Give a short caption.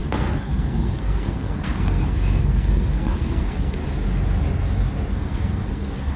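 A whiteboard duster rubbing across a whiteboard, wiping off marker writing, over a steady low hum.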